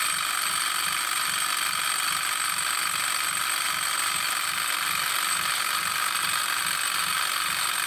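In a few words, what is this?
Stirling engine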